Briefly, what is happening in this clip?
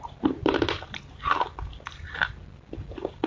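Close-up crunching and chewing of hard, chalky pieces of dry clay and slate.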